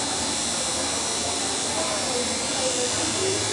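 Electric tattoo machine buzzing steadily.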